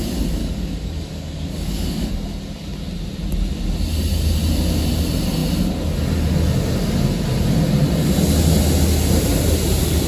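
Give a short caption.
Automatic car wash spraying water over the car, heard from inside the cabin as a loud, steady rumble with a hiss.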